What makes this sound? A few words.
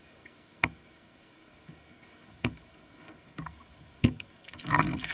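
wind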